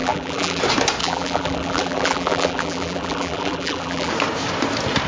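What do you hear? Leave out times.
Handling noise: scattered clicks, taps and rustling as hands pull at wires and parts inside a model jet's fuselage.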